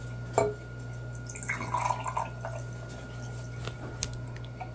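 A sports drink poured from a bottle into a small glass, quietly splashing and gurgling, with a light knock about half a second in.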